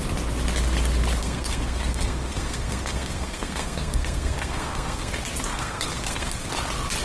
Soundscapes > Nature
250901 06h58 Gergueil Marronnier rue de la fontaine - H2n 150
Subject : Recording the morning church bells in Gergueil from under a big chestnut tree. Date YMD : 2025 September 01 Around 06h58 Location : Gergueil 21410 Bourgogne-Franche-Comté Côte-d'Or France. Hardware : Zoom H2n in MS 150 degree mode. Weather : Slight rain. Processing : Trimmed and normalised in Audacity. Notes : You can hear a bus park near the town hall and leave its engine on. It had more patience than I did. (I was standing in an akward position holding the H2n.)
21410, ambience, bell, bells, Church, Cote-dor, country-side, field-recording, France, Gergueil, H2N, rain, ring, rural, under-tree, Zoom, Zoom-H2N